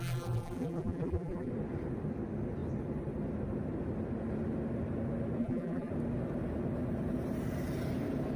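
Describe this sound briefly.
Steady engine drone and road noise of a vehicle driving along a road, heard from inside.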